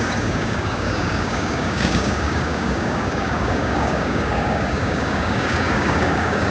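Steady urban traffic noise: road vehicles passing on city streets.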